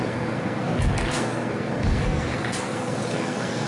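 Steady low background hiss of room noise, with two soft taps from handling about one and two seconds in.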